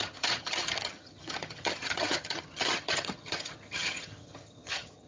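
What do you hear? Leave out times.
Plastic crinkling and rustling in irregular bursts as it is handled by hand.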